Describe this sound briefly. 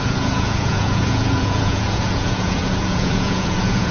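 1100-bar hydro jetting machine running steadily, its 150 HP motor and high-pressure pump giving a constant low hum under an even hiss.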